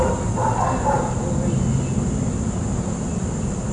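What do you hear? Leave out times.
Steady high-pitched buzz of an insect chorus, unbroken throughout.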